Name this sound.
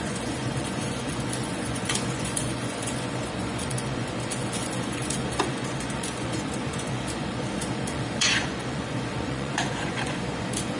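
spoon and pot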